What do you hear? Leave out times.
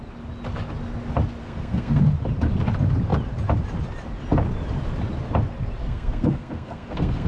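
Strong, gusty wind buffeting the microphone over choppy water.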